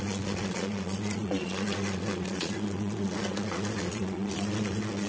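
Ripe palmyra palm fruit rubbed by hand against a perforated steel strainer to press out its pulp: faint soft squishing and scraping with scattered light ticks, over a steady low hum.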